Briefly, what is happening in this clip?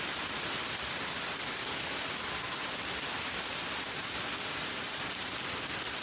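A heavy rainstorm: a steady downpour hissing and splashing on pavement and parked cars.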